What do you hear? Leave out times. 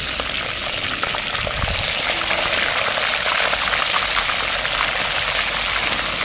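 Rohu fish steaks frying in hot oil in a kadhai: a loud, dense sizzle and crackle of spitting oil, with more pieces slid in along the way.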